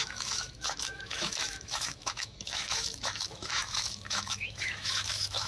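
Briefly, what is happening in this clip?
A hand mixing boiled drumstick flowers into a stiff gram-flour batter in a steel bowl, with an irregular crackle of many small sounds as the fingers work the mix.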